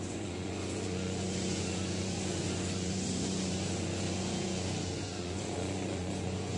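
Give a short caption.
Backpack brush cutter's small petrol engine running steadily while cutting grass, its speed shifting now and then as the cutter works.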